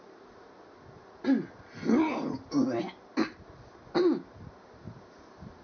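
A man coughing and clearing his throat, about five rough bursts in quick succession starting about a second in, over a steady background hiss.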